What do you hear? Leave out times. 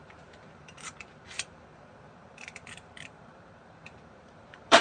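Scattered light clicks and rattles of small tools and parts being handled on a workbench.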